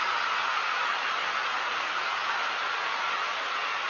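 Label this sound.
noise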